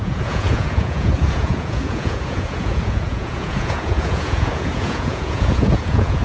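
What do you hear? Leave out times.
Strong wind buffeting the microphone on a sailing yacht under way, over the rush of choppy waves against the hull.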